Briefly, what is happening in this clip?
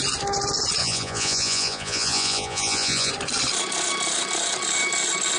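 Wood lathe roughing a large spinning log, the turning tool chattering against the uneven wood.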